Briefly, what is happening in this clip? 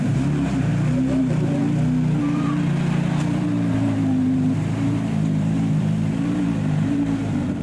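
Skoda Fabia RS Rally2's turbocharged four-cylinder engine idling, its pitch wavering slightly up and down.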